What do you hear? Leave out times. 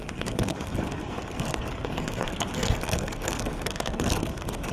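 Light rain pattering, with irregular crunching footsteps on wet gravel, many small sharp taps over a faint steady hiss.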